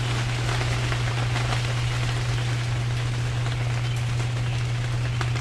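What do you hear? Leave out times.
Steady rain dripping and pattering, made up of many small irregular drop ticks, over a steady low hum.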